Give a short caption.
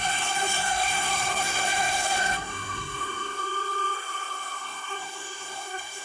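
CNC router spindle whining at speed while its bit engraves a board.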